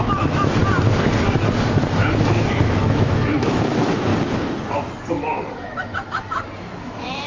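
Indistinct voices and calls over a steady noisy rumble inside an enclosed theme-park ride building. The sound drops in level about four and a half seconds in.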